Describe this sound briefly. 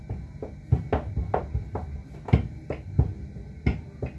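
Roti dough being worked by hand on a kitchen counter.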